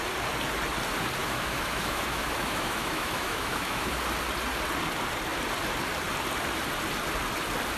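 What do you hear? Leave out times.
A shallow forest river flowing steadily over riffles, an even splashing hiss of water that stays the same throughout.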